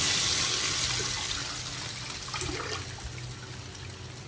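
Wet rice and water poured from a plastic container into a wok of hot chicken broth: a watery pouring hiss that is loudest at first and fades away steadily.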